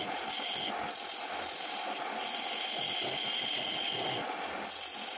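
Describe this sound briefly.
Homemade wood lathe running steadily while a hand chisel cuts into the spinning wooden lid, a rasping scrape of steel on wood that swells and eases with each pass of the tool.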